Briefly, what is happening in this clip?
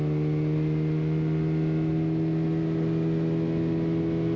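Outboard motor on a small aluminium tinny running at a steady cruising speed.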